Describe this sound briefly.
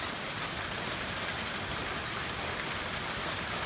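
Hail and heavy rain pelting down on pavement, gravel and a wooden deck.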